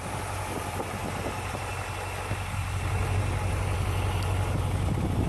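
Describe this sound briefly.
1964 Lincoln Continental's V8 engine running at idle, heard from the open engine bay with a steady low hum.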